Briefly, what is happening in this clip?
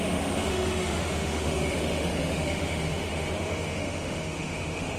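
Heavy six-cylinder diesel engine of a Komatsu HM400 articulated dump truck running steadily.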